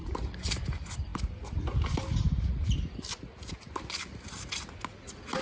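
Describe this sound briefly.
Tennis rally on a hard court.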